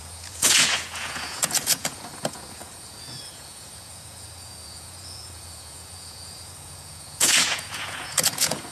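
Marlin Model 25 bolt-action .22 LR rifle fired twice, several seconds apart, with Wolf Match Extra rimfire ammunition. Each sharp crack is followed about a second later by a quick run of metallic clicks as the bolt is worked to eject the case and chamber the next round.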